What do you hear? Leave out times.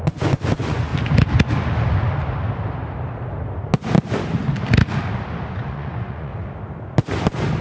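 Fireworks display.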